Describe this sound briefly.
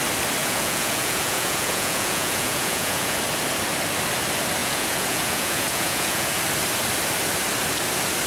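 River water pouring over a low concrete dam, a steady rush of falling water.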